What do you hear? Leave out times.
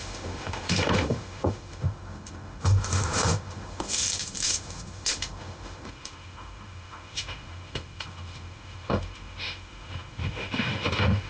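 Thin wooden sticks and a knife being worked by hand: irregular sharp knocks and clicks of wood, with quieter scraping between.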